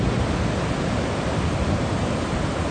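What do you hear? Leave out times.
Sea surf on a sandy beach.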